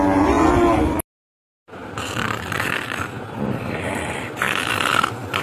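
A bovine moo, a pitched lowing call that cuts off about a second in. After a short silence comes a rough, noisy sound with a few louder bursts and one sharp click.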